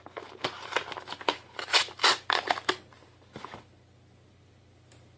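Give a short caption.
A paper envelope being opened and handled.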